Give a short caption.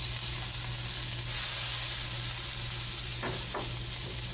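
Butter and pancake batter sizzling in a hot nonstick frying pan.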